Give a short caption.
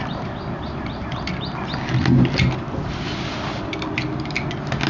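Laser-cut plywood gears being punched out of their sheet.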